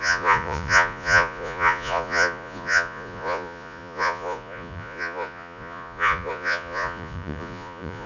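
A dog barking repeatedly, about two barks a second at first, thinning out and growing fainter after about four seconds.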